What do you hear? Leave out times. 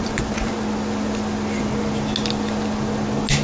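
Hands handling sweet packaging and a small plastic toy: crinkling of foil and paper wrapping in several bursts, with scattered clicks and taps of plastic parts.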